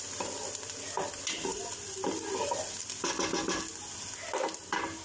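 Minced garlic sizzling in hot oil in an aluminium pressure-cooker pot, with a wooden spoon scraping and knocking against the pot as it is stirred. A quick run of knocks comes about three seconds in, and two more sharp knocks come near the end.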